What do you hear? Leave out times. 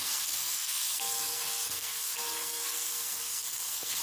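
Beef slices with garlic and ginger sizzling in hot oil in a wok, stirred with a wooden spatula that scrapes and taps against the pan now and then.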